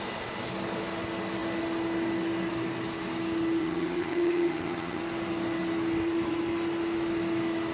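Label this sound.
vacuum cleaner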